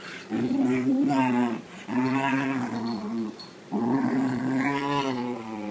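Whippet moaning and grumbling at a Staffie puppy in three long, wavering, drawn-out calls, a dog telling its playmate off.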